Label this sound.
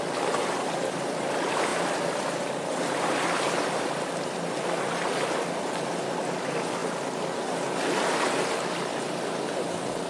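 water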